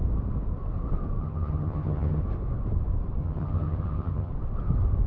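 Motorcycle riding along a road: the engine running steadily, with a wavering whine, under a heavy low rumble of wind and road noise on the microphone.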